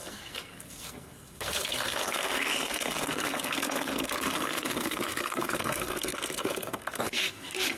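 Thick, boiled moong dal being poured from its cooking pot into a large metal vessel: a wet, heavy pour that starts suddenly about one and a half seconds in and runs for about five seconds. A few knocks follow near the end.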